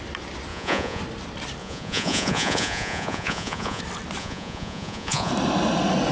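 Small clicks and rustling from hands on a TV's wiring and circuit board, then a sudden click about four and a half seconds in as the Sony Trinitron KV-1722 portable colour TV is switched on, followed by a steady hiss from the set.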